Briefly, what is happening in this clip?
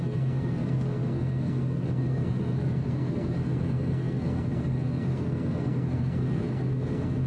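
ATR 42-600's Pratt & Whitney PW127 turboprop engines and propellers running steadily while the airliner taxis, heard inside the cabin: a strong low propeller hum with a faint high whine on top.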